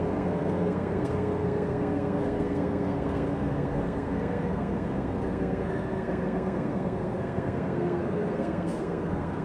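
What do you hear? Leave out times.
Inside a 2003 New Flyer D60LF articulated diesel bus underway: the Detroit Diesel Series 50 engine and Allison transmission running steadily under road noise, with humming tones that drift up and down as the bus changes speed.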